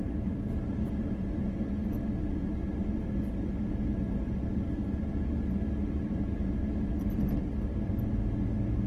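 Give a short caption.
An engine running steadily at constant speed, a loud low drone that holds throughout.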